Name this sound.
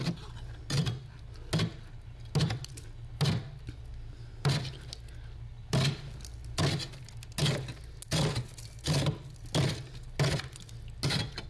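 spoon scraping frost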